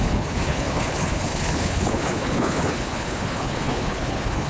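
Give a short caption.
Wind-driven lake surf breaking and churning along the shore in a steady, continuous rush. Strong wind buffets the microphone, adding a heavy low rumble.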